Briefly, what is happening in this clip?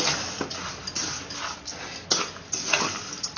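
A metal spoon stirring a dry bhel mix of chivda, sev and chopped vegetables in a stainless steel bowl.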